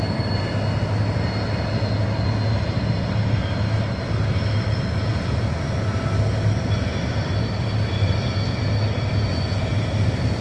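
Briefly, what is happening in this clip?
TasRail diesel locomotives led by TR06 approaching with a train, a low engine drone growing steadily louder over the wash of surf on the beach.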